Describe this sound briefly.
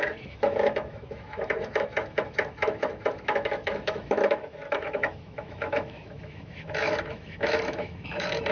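Hand tools working a tight 10 mm bolt under the hood.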